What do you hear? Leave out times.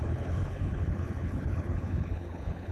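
Kubota DC-105X rice combine harvester running steadily while harvesting: a constant diesel engine drone with the clatter and rush of its cutting and threshing machinery.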